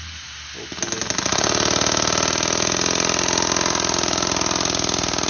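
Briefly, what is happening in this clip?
Electric power hammer driving a length of rebar down into the ground through a pipe form in a concrete floor, with rapid, continuous hammering.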